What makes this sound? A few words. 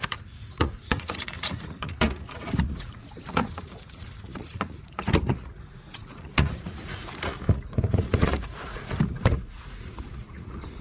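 kayak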